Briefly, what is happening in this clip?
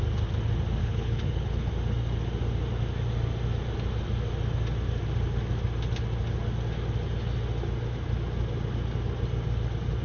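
Cessna 172's piston engine running at low power while taxiing, heard inside the cabin as a steady, even, low drone.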